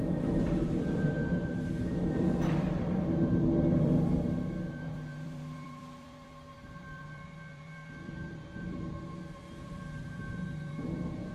The River Don Engine. Housed within Kelham Island Museum.
Developing 12,000 horsepower, The River Don Engine is a 1905-built steam engine which was used for hot rolling steel armour plate. The engine is run for approximately two minutes every day at 12 and 2pm for visitors.
(recorded with Marantz 661 with Rode NT4)